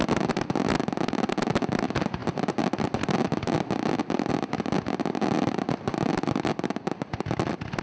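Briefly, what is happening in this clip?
Fireworks display: a dense, continuous barrage of rapid bangs and crackles.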